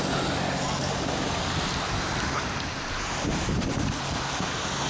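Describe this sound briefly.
Wind buffeting the microphone over choppy sea water washing and slapping around a kayak.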